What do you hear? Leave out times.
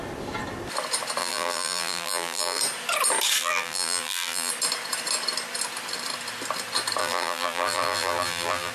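Steel hex key and connector parts working in an aluminium truss cube's corner fitting.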